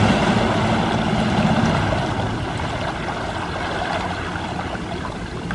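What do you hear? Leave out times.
Small outboard motor pushing a flat-bottom jon boat, running steadily with its pitch shifting a few times.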